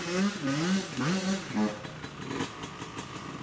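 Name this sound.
motorcycle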